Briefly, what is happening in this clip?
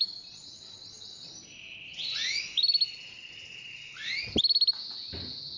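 Canary singing.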